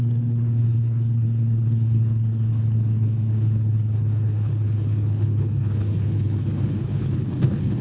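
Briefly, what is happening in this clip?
Cabin noise of an ATR 42-600 in its climb after takeoff: the Pratt & Whitney Canada PW127 turboprops and propellers droning steadily beside the window.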